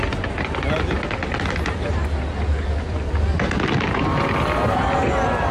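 Large fireworks display going off in rapid crackles and bangs over a steady low rumble, with a louder cluster of bangs about three and a half seconds in.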